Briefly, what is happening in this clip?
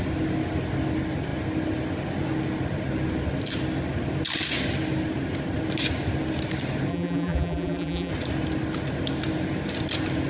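Light crackles and clicks of thin plastic film being handled and peeled on a glass panel, over a steady low room hum.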